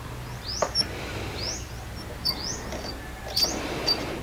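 A bird chirping over and over, short rising high notes about once a second, with a couple of faint clicks.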